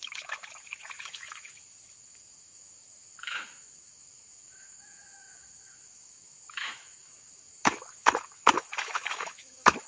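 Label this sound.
insects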